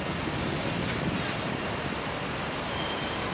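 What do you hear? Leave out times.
Steady outdoor rumble and rushing noise.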